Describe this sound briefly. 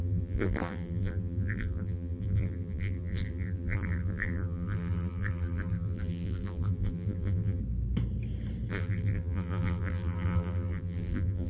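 Bubblegum being chewed close to the microphone: many small wet clicks and smacks of the mouth.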